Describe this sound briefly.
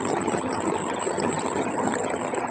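River water running over shallow stones, a steady rush.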